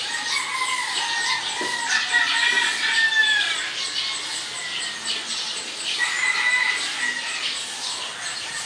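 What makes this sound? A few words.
rooster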